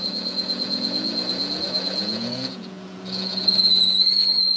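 Metal lathe turning a large steel disc, its cutting tool against the face: a steady high-pitched whine over the hum of the machine. The whine drops out briefly about three seconds in, then comes back louder.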